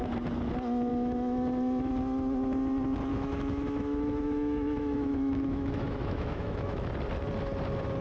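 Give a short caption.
Sport motorcycle engine running hard at track speed, heard from a camera mounted on the bike.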